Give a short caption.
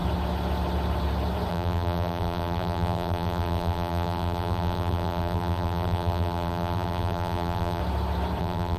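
Volvo 850R's turbocharged inline five-cylinder engine idling steadily with the hood open.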